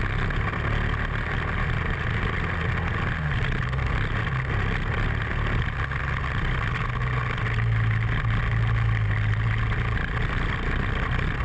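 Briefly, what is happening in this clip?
Dual-sport motorcycle engine running under way on a dirt road.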